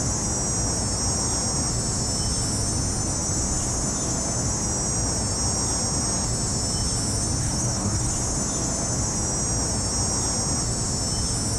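Crickets trilling in a steady, high-pitched chorus, with a low rumble underneath.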